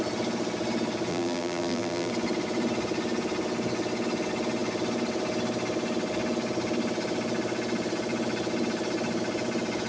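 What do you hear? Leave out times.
Posho mill (maize hammer mill) running steadily while grinding maize into flour, a loud, even machine drone with a steady beat.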